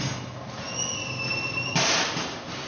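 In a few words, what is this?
packing machine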